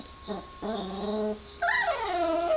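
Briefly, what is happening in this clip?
Very young puppies whimpering and crying: a run of short, low grunting cries.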